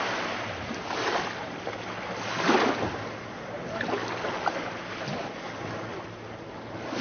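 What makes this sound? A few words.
water waves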